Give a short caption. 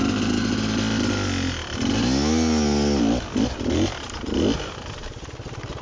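Beta enduro dirt bike engine revving up and down over and over under load on a steep rocky climb.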